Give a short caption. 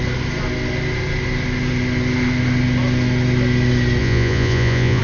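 Riding lawn mower's small engine running steadily as it mows.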